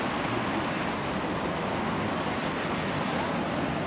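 Steady road traffic noise from cars driving around a cobblestone roundabout, tyres rumbling on the cobbles.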